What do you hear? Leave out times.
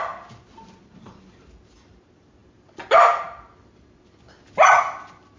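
Golden retriever puppy barking: three short, loud barks.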